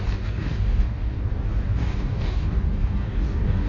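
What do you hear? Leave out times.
Freight cars of a long manifest train rolling slowly past: a steady low rumble of steel wheels on rail, with occasional clicks.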